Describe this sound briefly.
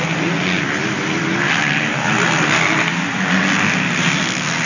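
Motocross dirt bikes racing, several engines revving continuously with their pitch rising and falling.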